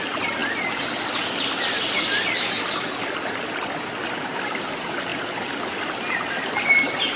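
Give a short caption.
Steady rush of flowing water, with a few short high chirps now and then.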